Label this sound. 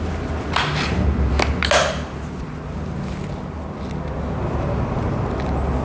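air rifle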